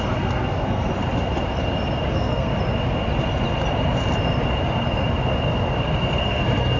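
BR Class 40 diesel-electric locomotive with its English Electric 16-cylinder diesel engine running as it draws a train slowly into a station, a steady low rumble under a steady high whistle, the turbocharger whistle that gave the class its nickname 'Whistlers'. It grows slightly louder near the end as the locomotive comes closer.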